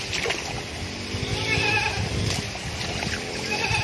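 Water spinach stems being pulled up from shallow pond water, with rustling and light splashing under a steady low rumble of wind on the microphone; a faint voice is heard in the background.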